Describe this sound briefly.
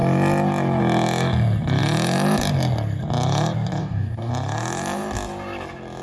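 1991 Subaru Legacy Turbo's turbocharged flat-four engine revving up and down again and again as the car drifts on snow under throttle.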